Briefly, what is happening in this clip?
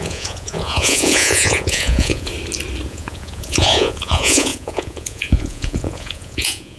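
Close-miked eating sounds: a person biting and chewing pieces of cow skin (ponmo), with many irregular sharp mouth clicks and a couple of short pauses.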